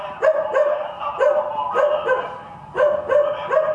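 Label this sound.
dog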